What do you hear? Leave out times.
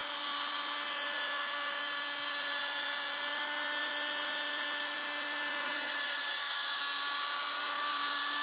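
Makita plunge router running at high speed, a steady high whine, as its bit cuts grooves into a wooden panel.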